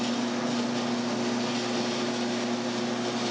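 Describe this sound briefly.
Electric meat grinder motor running with a steady hum while ground meat is forced through its stuffing tube into a sausage casing.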